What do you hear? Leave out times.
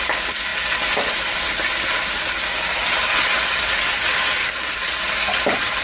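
Raw seasoned chicken pieces sizzling in hot canola oil in a stainless steel pot, a steady frying hiss, with scattered light clicks as pieces are set down.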